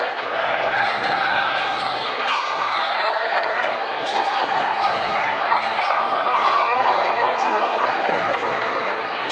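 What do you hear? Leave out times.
Game sound from an indoor basketball court: a ball bouncing on the hardwood and short high sneaker squeaks, under a steady wash of players' and spectators' voices.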